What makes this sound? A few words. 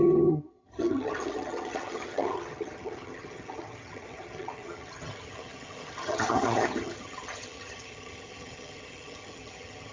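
toilet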